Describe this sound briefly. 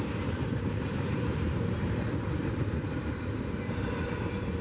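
Double-stack intermodal container train rolling past.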